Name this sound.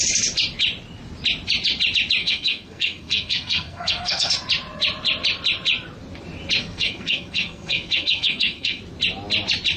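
bird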